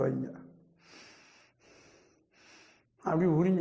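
A man's breathing: three short, faint breaths through the nose, about a second apart.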